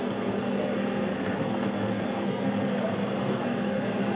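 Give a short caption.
Steady hiss and low hum of the space station's cabin air: the ventilation fans and equipment, growing gradually louder.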